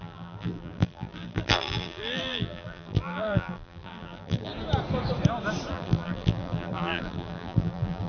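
Footballs being struck and thudding in a shooting drill: a series of irregular sharp thuds, the loudest about one and a half seconds in. Players call out briefly between the kicks.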